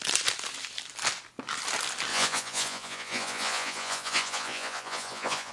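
Plastic film packaging crinkling and rustling as it is handled, in uneven bursts with short pauses: the cellophane wrap around packs of round diamond-painting drills.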